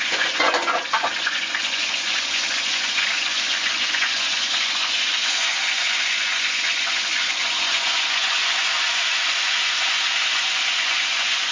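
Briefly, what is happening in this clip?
Whole besugo fish frying in hot oil in a pan.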